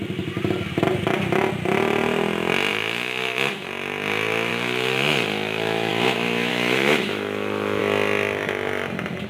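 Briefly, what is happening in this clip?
Small single-cylinder underbone motorcycle engine idling steadily with an even beat.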